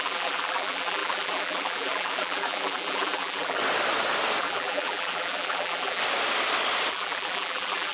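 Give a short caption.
Small waterfall cascading over rocks: a steady, loud rush of white water.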